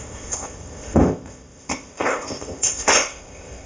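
Kitchenware being handled on a counter: a sharp knock about a second in, then a few lighter knocks and clinks.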